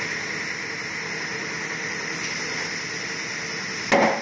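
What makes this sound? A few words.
tyre bead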